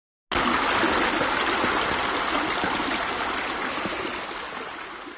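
Running water, a steady rushing trickle that starts abruptly under half a second in and fades away near the end.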